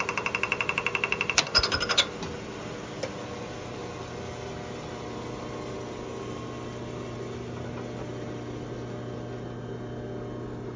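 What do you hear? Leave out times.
Milling machine boring head cutting the inside radius of an aluminium frame.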